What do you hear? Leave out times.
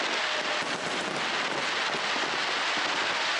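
Aerial fireworks shells bursting in a dense, continuous barrage, a steady wash of bangs and crackling with no single boom standing out.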